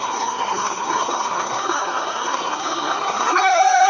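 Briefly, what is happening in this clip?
Class 37 diesel sound from an ESU LokSound HiFi DCC sound decoder in a model locomotive: the English Electric V12 engine sound running.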